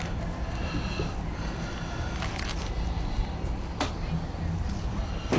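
Indistinct background voices over a steady low rumble, with a sharp double click near the end.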